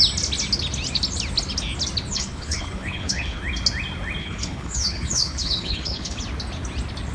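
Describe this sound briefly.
Two Louisiana waterthrushes calling back and forth in a jumbled babble of many short, high, down-slurred notes, trying to establish their territory.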